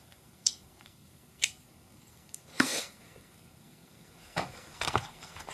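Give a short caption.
Plastic wrapping being pulled off a diecast model airliner by hand: irregular crinkling and rustling in bursts.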